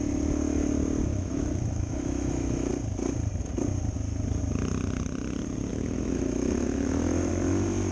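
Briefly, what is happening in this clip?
Suzuki DR 400 dual-sport motorcycle's single-cylinder four-stroke engine running under load, its pitch rising and falling with throttle and gear changes.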